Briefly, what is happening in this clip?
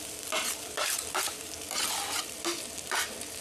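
Fried rice sizzling on a teppanyaki griddle while metal spatulas chop and scrape through it in rapid, irregular clacks.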